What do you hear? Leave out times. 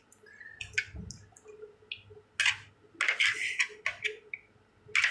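Metal spatulas scraping a thin frozen sheet of ice cream across a stainless-steel cold plate for rolled ice cream.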